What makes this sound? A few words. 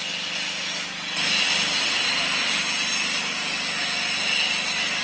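power tool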